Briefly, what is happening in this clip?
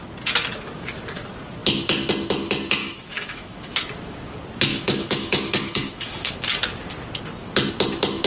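Hammer tapping black walnuts on a small steel bench anvil in quick bursts of light strikes, five to eight taps at a time, each burst ringing the anvil as it cracks the hard shells.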